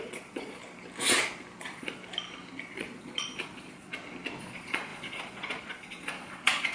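Slurping and chewing a mouthful of fried instant noodles, with a louder slurp about a second in and small clicks throughout.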